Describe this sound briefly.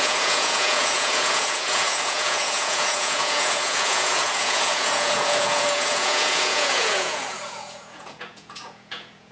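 Electric hand mixer running at speed, its beaters churning cake batter in a glass bowl with a steady motor whine.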